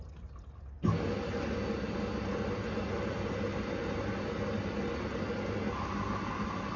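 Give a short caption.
Hoover-built Teco 9 kg front-loading washing machine running its wash, the drum turning the wet load with water sloshing.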